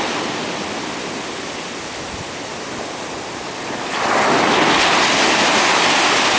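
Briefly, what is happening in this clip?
Ocean surf.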